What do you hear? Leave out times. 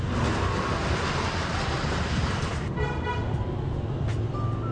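Busy street traffic of motorbikes and scooters.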